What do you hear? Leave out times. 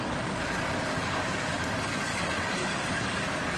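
Diesel-hauled freight train passing.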